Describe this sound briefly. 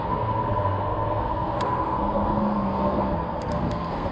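Steady riding noise from a RadRover fat-tyre electric bike: a continuous rush of tyres and wind.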